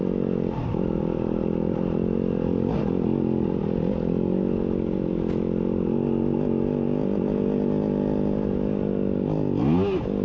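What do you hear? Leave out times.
Off-road motorcycle engine running under way, its revs rising and falling over and over as the throttle is worked, with occasional clattering knocks.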